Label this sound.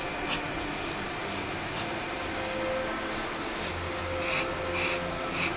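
pencil on paper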